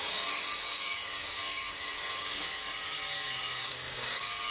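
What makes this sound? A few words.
machinery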